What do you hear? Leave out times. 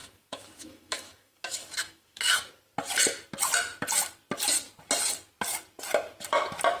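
Cake batter being scraped out of a stainless steel mixing bowl.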